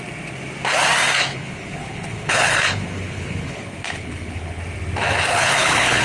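Makita cordless drill-driver run in three short bursts, whirring up and cutting off abruptly each time, with a brief click between the second and third. The stop-start running goes with a battery that the seller calls intermittent.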